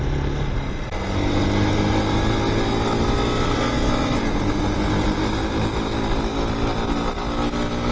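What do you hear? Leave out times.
Bashan Brozz 250's 229cc air-cooled single-cylinder engine pulling under way.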